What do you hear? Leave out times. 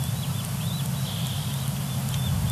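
White-breasted nuthatch calling.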